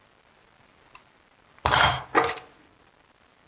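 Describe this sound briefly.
Sharp clicks and clinks of hand tools and small circuit boards being handled on a workbench.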